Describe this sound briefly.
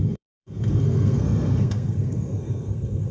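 Steady low drone of an ATR 72's twin turboprop engines and propellers heard from inside the passenger cabin during the climb.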